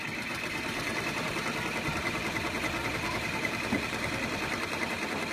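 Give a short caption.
Multi-needle embroidery machine starting up.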